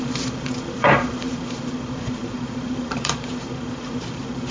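Tarot cards being handled: one sharp tap about half a second in and a lighter click a couple of seconds later, over a faint steady low hum.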